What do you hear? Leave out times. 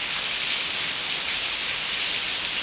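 Heavy rain falling steadily: an even hiss, with scattered drop ticks.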